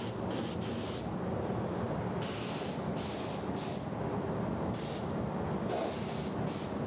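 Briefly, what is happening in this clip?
Gravity-feed compressed-air spray gun spraying paint in bursts. The hiss starts and stops many times as the trigger is pulled and let go, over a steady low hum.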